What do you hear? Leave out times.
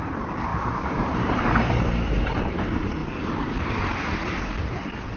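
Road traffic.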